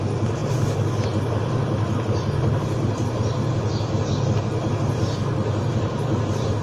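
Steady low background hum with a faint hiss and no speech, unchanging throughout.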